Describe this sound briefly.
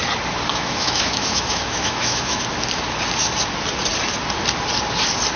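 Rolled paper weaving tubes rustling and crackling faintly as they are handled and braided into a three-strand basket handle: an irregular run of short, crisp crackles.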